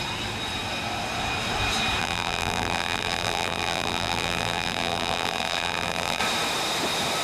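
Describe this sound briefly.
F-35B Lightning II's jet engine running steadily on the flight deck.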